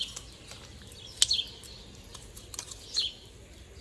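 Small birds chirping, three short high falling notes about a second and a half apart, over scattered sharp clicks and cracks of a pine cone being broken apart by hand. The loudest crack comes about one and a half seconds in.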